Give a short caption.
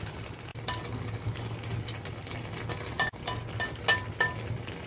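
Food being pushed off a plate into a simmering clay pot with chopsticks: a steady bubbling hiss and low hum.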